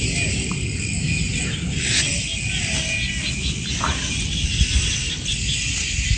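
Grassland ambience: insects chirping steadily under a low, fluctuating wind rumble on the microphone, with a few faint short clicks.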